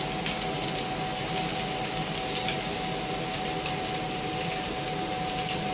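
Chopped okra and onion frying in oil in a pan, a steady low sizzle with a steady tone running through it. A few faint clicks come as ginger is cut by hand with a small knife over the pan.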